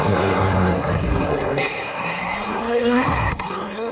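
Rally car engine revving hard as the car passes, its pitch climbing and dropping with the throttle and gear changes. A brief high-pitched whine comes about halfway through. The sound breaks off for an instant near the end, and the engine climbs again.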